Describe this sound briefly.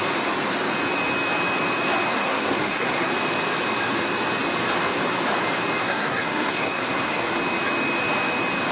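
Chocolate-biscuit depositor line with biscuit feeder and press running, a loud steady machine noise with a thin high whine that comes and goes.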